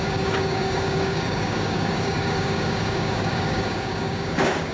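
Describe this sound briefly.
Cab of G class diesel-electric locomotive G514 under way: a steady engine drone with a few held tones.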